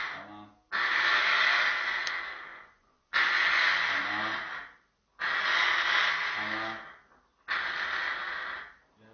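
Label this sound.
parrot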